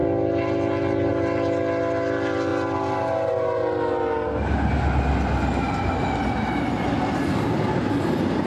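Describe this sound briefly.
BNSF diesel freight locomotive approaching with its engine rumbling.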